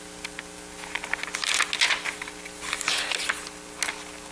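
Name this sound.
book pages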